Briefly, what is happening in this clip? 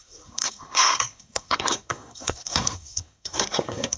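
Handling noise from a phone being repositioned.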